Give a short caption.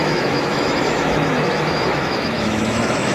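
Heavy Hino truck's diesel engine running steadily as the truck works its way through deep mud, with a constant low hum.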